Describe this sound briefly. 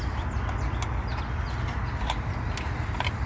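Scattered light clicks and taps of a plastic cartridge-type oil filter cap being handled and fitted against its housing, over a steady low rumble.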